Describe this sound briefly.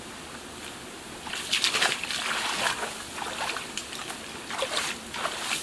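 Water sloshing and dripping with short scrapes as a long wet plank from an old wooden dock is pulled up out of a lake.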